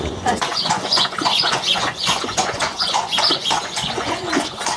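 Small birds chirping in quick, busy runs of short calls, with a few short knocks among them.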